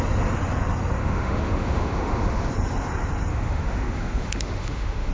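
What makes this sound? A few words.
jet airliner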